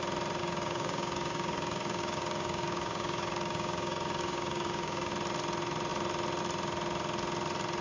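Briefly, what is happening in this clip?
8 mm film projector running steadily: a constant mechanical whirr and hum with an even hiss, not the sound of the streetcars on screen.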